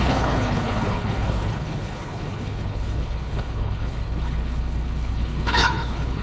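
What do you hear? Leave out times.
Street traffic: a steady low rumble.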